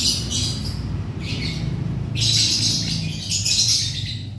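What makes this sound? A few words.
squirrel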